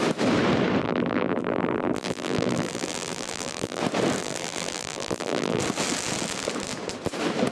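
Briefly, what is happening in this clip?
Gaoo 'Cyclone' 19-shot consumer firework battery firing.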